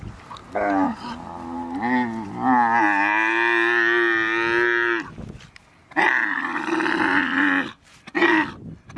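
Dromedary camel in labour calling out in a series of loud, drawn-out groaning calls while its calf is pulled from it; the longest call holds a steady pitch for about two and a half seconds.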